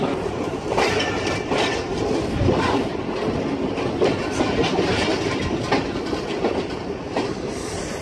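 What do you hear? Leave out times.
Karakoram Express passenger coach's wheels clattering over rail joints and points as the train pulls into a station, heard from the coach's open doorway.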